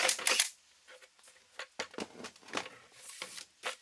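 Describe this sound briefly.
Plastic 5-gallon bucket being worked by hand.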